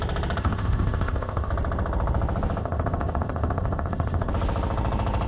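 Rabeta (longtail outboard) motor running steadily, pushing a fishing raft at cruising speed, with a rapid, even beat.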